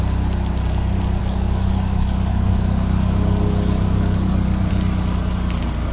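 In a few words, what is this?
boat motor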